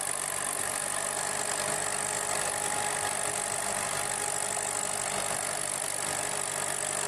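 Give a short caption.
Massey Ferguson 185 tractor's four-cylinder diesel engine running steadily under load, driving a rear rotary tiller through flooded paddy mud.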